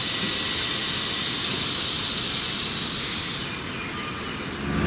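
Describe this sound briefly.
Steady high-pitched insect buzz.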